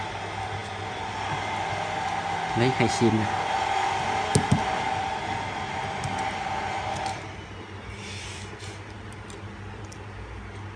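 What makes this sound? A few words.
motor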